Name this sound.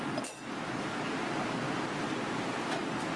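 cleaver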